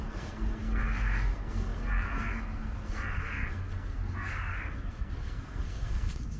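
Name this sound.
bird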